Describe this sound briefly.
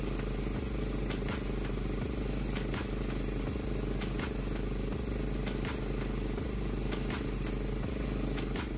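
An air compressor runs steadily while a paint spray gun hisses as it sprays motorcycle body panels.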